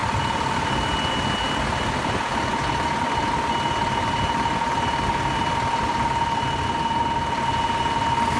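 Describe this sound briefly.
Parked fire ladder truck's diesel engine idling.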